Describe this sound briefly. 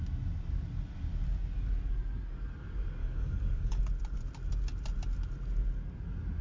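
Car cabin rumble and road noise from a car driving slowly on a city street.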